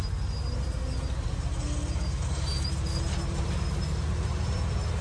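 1983 Chevrolet C6500 truck's engine running, heard inside the cab as a loud, steady low rumble.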